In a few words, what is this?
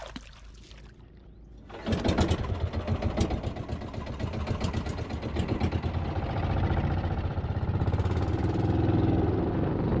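boat engine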